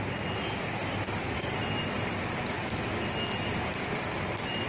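Steady background hiss with scattered small, sharp clicks: parakeets pecking and biting at fruit and seeds on a wooden table.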